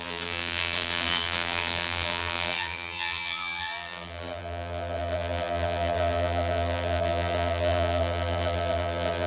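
Railway coaches rolling past with a clatter and a brief high wheel squeal. About three and a half seconds in, a locomotive passes close, with a loud, deep steady rumble and a held humming tone.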